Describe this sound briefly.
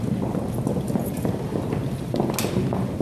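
Footsteps of a group of people walking across a hardwood gym floor, with shoe heels clicking irregularly, over a low murmur of voices.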